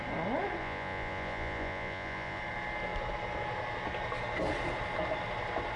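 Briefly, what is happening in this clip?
KitchenAid stand mixer running at medium speed, a steady motor whine, beating cake batter.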